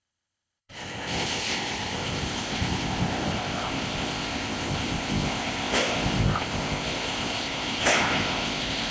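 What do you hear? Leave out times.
Construction-site noise: a steady din of machinery with a few scattered clanks and distant voices.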